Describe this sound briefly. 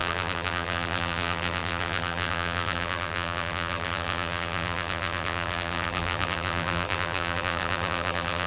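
John Deere 5050E tractor's three-cylinder diesel engine running steadily under load while driving a tractor-mounted reaper cutting paddy.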